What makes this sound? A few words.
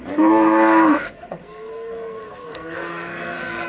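cattle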